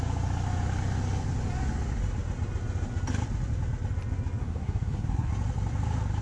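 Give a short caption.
A BMW R 1200 C's boxer twin engine running steadily as the motorcycle cruises, mixed with a constant low rush of riding noise.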